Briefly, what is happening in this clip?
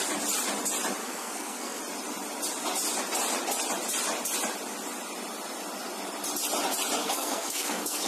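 Automatic corrugated partition assembly machine running.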